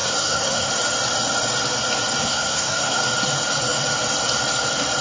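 Kitchen faucet running into a mesh strainer at a stainless steel sink, rinsing tomato seeds: a steady hissing rush of water with a faint steady tone in it.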